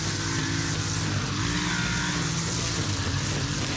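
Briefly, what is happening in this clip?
Gas string trimmer running and cutting tall grass, its small engine's pitch dipping and rising as the throttle is worked, over a steady hiss of line whipping through grass.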